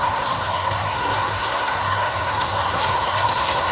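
Hot olive oil sizzling steadily in a pan as whole baby cuttlefish are laid into it, with a few faint crackles.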